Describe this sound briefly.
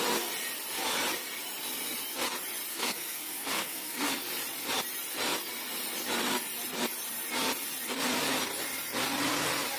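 Electric arc welding on steel: a continuous crackling, hissing arc as the frame's square tubing is welded.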